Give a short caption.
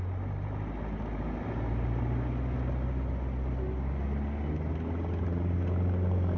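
A 1952 Cessna 170B's 180-horsepower piston engine and propeller at high power during a takeoff run, heard from the cockpit as a loud, low, steady drone.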